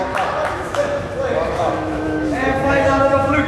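People's voices talking and calling out, with one long drawn-out call in the second half.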